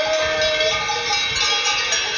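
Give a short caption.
Many cowbells clanging and ringing continuously as a herd of cows moves and grazes on the pasture.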